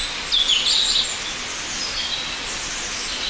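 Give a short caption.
Small birds chirping and twittering in quick, high-pitched phrases, one after another, over a faint steady hiss.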